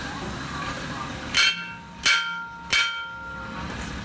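Three sharp strikes on a steel tractor wheel plate, a little under a second apart, each leaving the plate ringing with a metallic tone that dies away.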